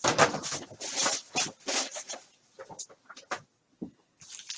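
Foil trading-card pack wrappers being handled and torn open: irregular bursts of crinkling and ripping, thinner and quieter after the middle.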